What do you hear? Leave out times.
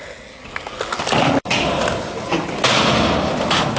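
Skateboard wheels rolling on concrete and ramps, with sharp clacks of the board popping and landing.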